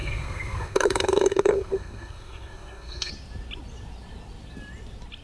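A putter strikes a golf ball: one sharp click about a second in, followed by a short clatter. Birds chirp faintly over light outdoor background noise.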